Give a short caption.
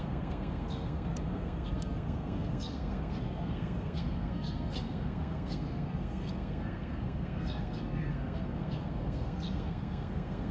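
Birds chirping and calling in short, scattered notes over a steady low outdoor background rumble.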